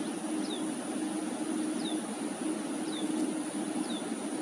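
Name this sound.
bird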